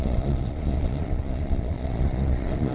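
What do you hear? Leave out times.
Wind rushing over the microphone of a camera on a moving BMW R850R motorcycle, with the bike's boxer-twin engine running underneath, its pitch shifting a little through the bends.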